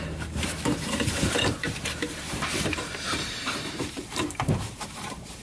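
Gloved hands working at parts under a car: faint, scattered clicks, taps and scrapes of metal and plastic being handled.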